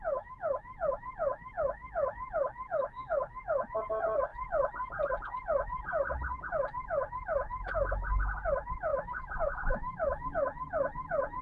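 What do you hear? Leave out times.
Ambulance siren sounding a fast yelp.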